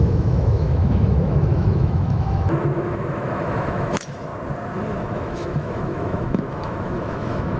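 Outdoor golf-course ambience with heavy wind rumble on the microphone. A sharp click about four seconds in marks an edit, after which the ambience is quieter, with a faint steady tone.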